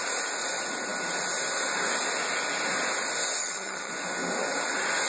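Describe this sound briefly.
Dyson Airblade hand dryer running with hands in its air slot: a steady rush of blown air with a thin, steady high whine.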